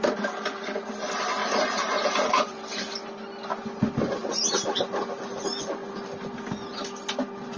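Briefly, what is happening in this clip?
Kitchen handling and cleaning sounds: scattered light clicks, knocks and clatter of things being picked up and put down.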